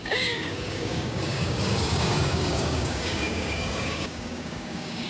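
Steady rushing noise with a low hum inside a parked airliner's cabin, from its ventilation running, with a thin, high, steady whine throughout. A brighter hiss rises about one and a half seconds in and drops away just past four seconds.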